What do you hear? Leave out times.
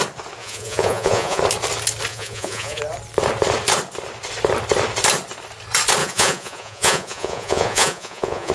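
Pistol shots fired rapidly throughout, about twenty sharp reports at an uneven pace, several in quick pairs.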